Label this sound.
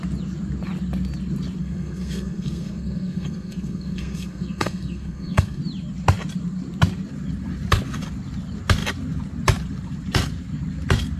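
hoe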